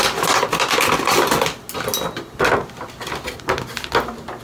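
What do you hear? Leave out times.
Hands handling a perfume and bath set's plastic packaging and bottles.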